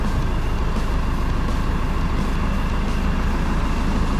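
Heavy diesel engine running at a steady idle, a constant low rumble.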